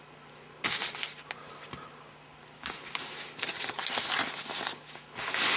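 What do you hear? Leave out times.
Hands handling small poker accessories and their plastic packaging.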